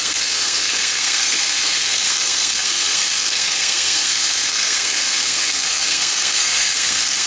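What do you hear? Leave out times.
Kitchen tap running steadily into a stainless steel sink: an even hiss of falling water with splashing as an African grey parrot bathes in the stream.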